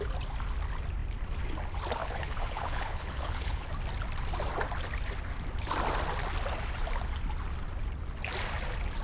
Unnamed Road, Croton-On-Hudson, NY, USA - Beachplay-Croton Point
You are listening to Hudson's playful waves in a cove on Croton Point on a sunny November morning. An intense machine world, despite the great distance, is always palpable.
Westchester County, New York, United States, November 2019